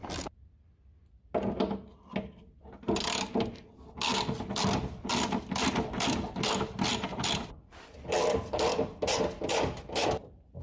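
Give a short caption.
Hand socket ratchet clicking in runs of rapid clicks with short pauses between them, as bolts are wound out of an old car body.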